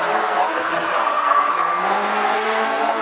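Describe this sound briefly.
Distant drift cars' engines revving.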